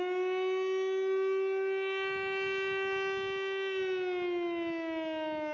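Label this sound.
siren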